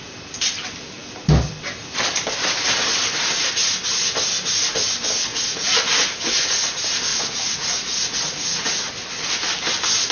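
A cloth rubbed briskly back and forth over a motorcycle helmet's plastic shell, about four strokes a second, wiping it clean. Before it there are a couple of short sprays from a spray bottle and one sharp knock about one and a half seconds in, the loudest sound.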